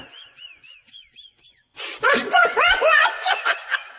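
A faint, high whistle wavering up and down fades out over the first two seconds. A child's high voice then breaks in loudly with short cries that rise in pitch.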